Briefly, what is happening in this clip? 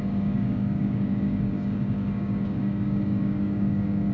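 Airbus A330's turbofan engines droning steadily, heard inside the passenger cabin: a deep, even hum with several steady whining tones above it.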